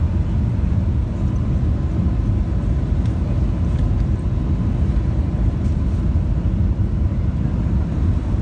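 Steady low rumble of a jet airliner rolling out on the runway after touchdown, heard inside the passenger cabin: engine and roll noise with a faint thin whine above it.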